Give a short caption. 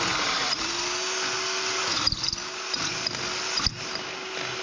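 Cordless drill with a half-inch twist bit drilling down through a vise's mounting hole into the bench top. The motor whine dips in pitch again and again as the bit bites.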